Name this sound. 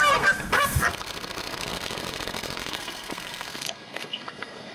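goose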